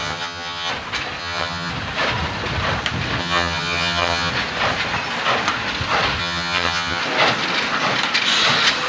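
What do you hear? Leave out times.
Norfolk & Western J-class 611 steam locomotive moving slowly, its exhaust and running gear beating in a steady rhythm.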